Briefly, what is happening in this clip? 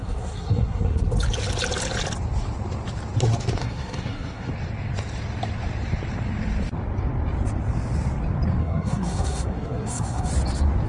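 A paintbrush scrubbing a diluted biocide patio cleaner onto a concrete paving slab, a run of repeated scratchy strokes through most of the stretch.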